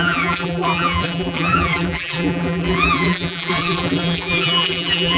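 Toddler's squeaker sandals squeaking with each step, a short chirping squeak two or three times a second.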